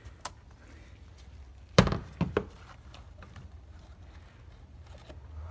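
A few sharp clicks and knocks of a cup-type oil filter wrench and ratchet on a BMW N55's oil filter housing cap as the cap is unscrewed and lifted out. One sharp knock a little over one and a half seconds in is the loudest, followed by a few lighter clicks.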